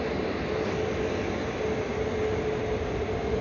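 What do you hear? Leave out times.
Car wash air-dryer blowers running with a steady rush of air and a steady hum.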